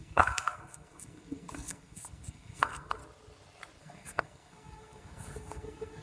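Colorimeter wavelength filters handled in their small hard case by a gloved hand: a few light clicks and knocks, the loudest about half a second in, with faint rubbing and scraping between them.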